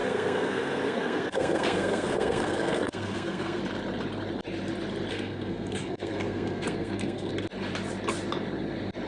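Liquid pouring into a paper drip-coffee bag on a mug for about three seconds, then quieter drips and small clicks as the coffee drains through the bag.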